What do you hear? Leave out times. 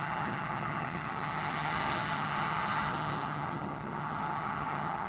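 Canadair Challenger business jet's rear-mounted turbofan engines running at low power on the ground: a steady rush with a high whine.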